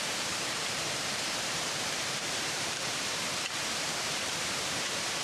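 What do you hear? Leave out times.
Mountain brook rushing over rocks and a small cascade: a steady, even rush of water.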